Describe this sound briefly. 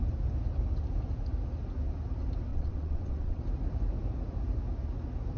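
Steady low rumble of a moving car heard from inside the cabin, with wind buffeting in through an open side window.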